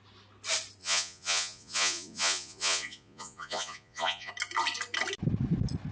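Crisp fried potato fries shaken in a wire-mesh strainer, rattling and rustling in a run of shakes about two to three a second. The shakes grow lighter, then give way to a loud low rumble that cuts off suddenly near the end.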